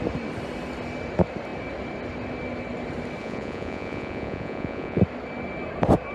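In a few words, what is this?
electric train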